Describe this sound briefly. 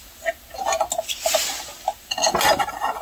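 Irregular light metal clicks and clinks as a camping pot's metal lid and a thermometer probe wire are handled on the pot, each tap ringing briefly.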